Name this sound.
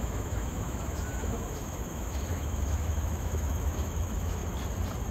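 insects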